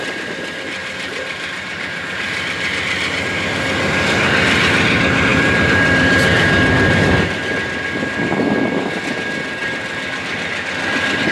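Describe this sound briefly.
Amtrak Superliner passenger train rolling past.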